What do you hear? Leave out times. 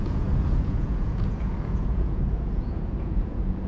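Singapore MRT train running: a steady low rumble.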